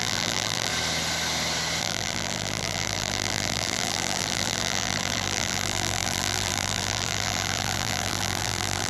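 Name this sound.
tractor engine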